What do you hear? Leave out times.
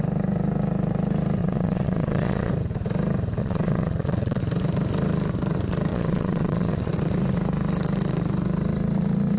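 Go-kart engine running at racing speed, heard from onboard the kart, with other karts' engines around it. It runs steadily.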